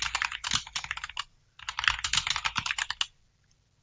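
Soft typing on a computer keyboard: quick keystrokes in two runs with a short pause between them, stopping a little before the end.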